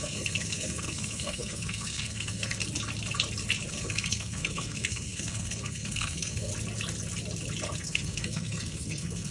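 A steady stream of water pouring and splashing beneath a D300 marine gearbox over a low steady machinery hum. The water is leaking through a burst part, the leak that let water into the gearbox oil and turned it white.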